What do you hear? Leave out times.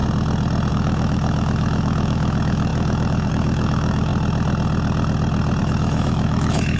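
Land Rover Discovery 2 Td5 2.5-litre five-cylinder turbodiesel idling steadily just after a cold start.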